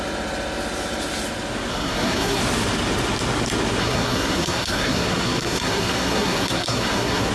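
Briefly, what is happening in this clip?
1991 Mitsubishi Minicab kei truck's small three-cylinder engine idling steadily, heard from inside the cab.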